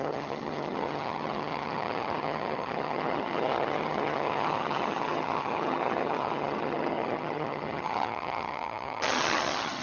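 Small sea waves washing in and around shoreline rocks, a steady rush of surf. About nine seconds in the sound cuts abruptly to a brighter hiss with wind on the microphone.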